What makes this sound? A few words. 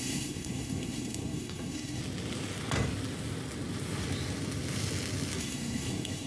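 frying egg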